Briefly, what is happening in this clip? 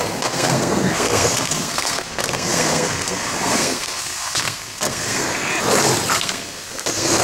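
Skateboards rolling on concrete, with the clack and knock of boards popping and landing, and voices in the background.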